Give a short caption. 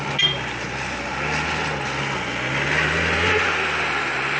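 Off-road jeep's engine revving up and down under load as it climbs a dirt slope, growing louder as it comes closer.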